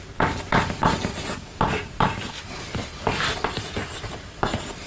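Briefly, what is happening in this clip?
Chalk writing on a blackboard: a run of sharp, irregular taps with light scratching between them as the letters are formed.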